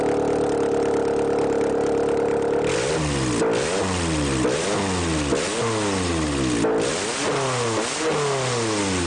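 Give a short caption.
Nissan 200SX engine running through a hood-mounted 'fart cannon' exhaust: idling.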